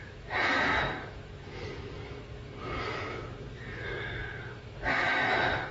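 A woman's breathing during side-lunge exercise: two short, louder breaths about half a second in and near the end, with fainter breaths between.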